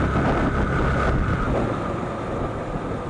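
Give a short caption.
Motorcycle riding along a road.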